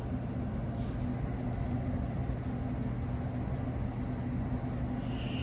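Steady low background hum, with a brief faint higher-pitched sound near the end.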